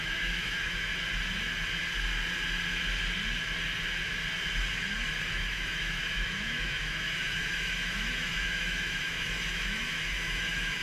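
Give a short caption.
440 super stock racing snowmobile's two-stroke engine running hard at high, steady revs, heard from onboard the sled with wind rush over the microphone.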